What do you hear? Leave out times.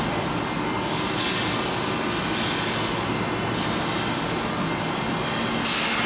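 Knee milling machine running steadily under power, a continuous low mechanical hum and rumble. A few brief hissing swells rise over it.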